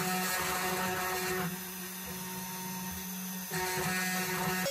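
Comgrow Robo desktop CNC router's spindle running with a steady hum while its end mill engraves letters into a wood board on a 0.25 mm-deeper second pass. The cutting noise swells louder twice, and the sound changes abruptly just before the end.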